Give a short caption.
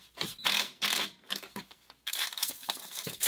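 A drill runs a carbide hole cutter through steel plate with a steady, loud whine.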